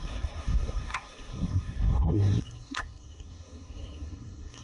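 Rumbling wind and handling noise on the microphone, with two sharp clicks, the second about three seconds in. A faint, rapidly pulsed high chirping runs through the second half.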